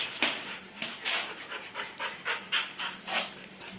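A dog panting quickly and steadily, about three to four breaths a second.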